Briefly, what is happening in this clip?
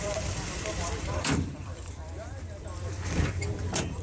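Open-air car market background: a steady low rumble with faint distant voices.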